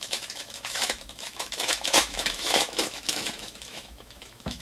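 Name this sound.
foil wrapper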